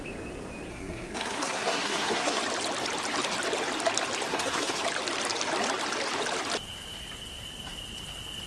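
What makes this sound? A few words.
nature ambience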